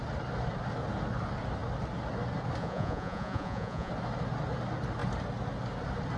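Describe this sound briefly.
Homemade compost trommel running: its wire-mesh drum turning with a steady low hum and an even hiss of compost tumbling through the screen, with scattered faint ticks.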